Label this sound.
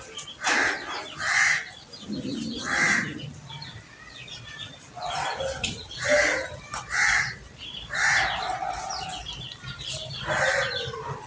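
chicken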